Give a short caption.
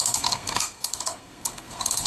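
Kodak Retina IIa film advance mechanism ratcheting as the advance lever is stroked.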